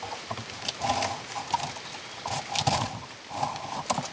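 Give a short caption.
Split bamboo slats clacking and knocking against each other and the bamboo frame, with leaves rustling as they are laid.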